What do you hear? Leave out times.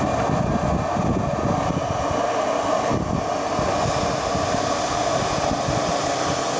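Steam locomotive at a station: a steady hiss of steam.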